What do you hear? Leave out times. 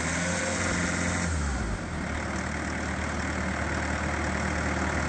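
Bobcat S570 skid steer's diesel engine running steadily.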